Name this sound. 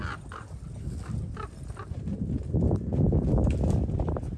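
raven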